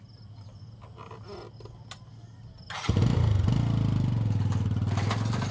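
Motorcycle engine of a sidecar tricycle starting about two and a half seconds in, then running steadily.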